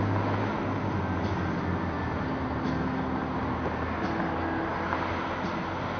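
Street traffic with a steady low engine hum from a vehicle running on the road.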